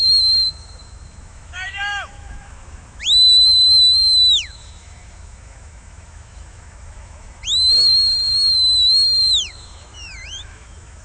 Back Ln, York, UK - Ryedale Show ... sheepdog trials ...
Sheepdog trials ... open lavaliers clipped to sandwich box ... plenty of background noise ...
25 July